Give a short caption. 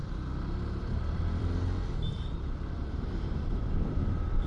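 A two-wheeler's engine running under the rider, with wind and road noise, as it rides through traffic.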